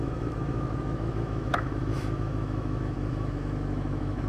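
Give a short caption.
Motorcycle engine accelerating.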